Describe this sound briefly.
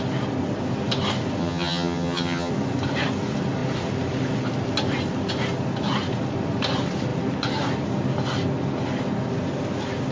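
Metal spatula scraping and clicking against an iron wok as egg fried rice is stir-fried, the rice sizzling steadily underneath.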